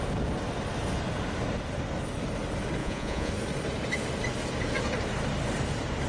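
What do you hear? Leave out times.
The 1997 Mack CH613 tractor's Mack E7 12.0-litre inline-six diesel runs steadily as the truck drives around.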